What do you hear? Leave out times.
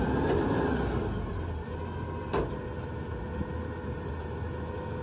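Mack LR rear-loader garbage truck with a McNeilus body running, its engine revving up and settling back several times as the packer works. Sharp bangs and cracks from bulk trash being loaded and crushed in the hopper.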